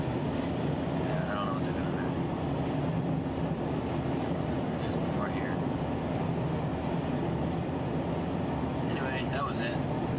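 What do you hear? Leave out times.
Steady car engine and road noise heard from inside the cabin while driving along a highway, a low, even rumble.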